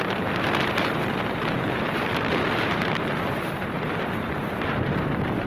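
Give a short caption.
Strong wind buffeting the phone's microphone in an unsteady, rumbling rush.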